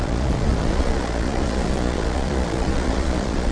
A haunting howling wind
field-recording, haunting, Howling, nature, wind